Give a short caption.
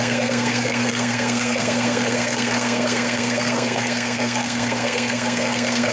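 Pump-fed waterfall in a large paludarium, water running down an artificial rock wall and splashing steadily into a pebbled stream, over a steady low hum.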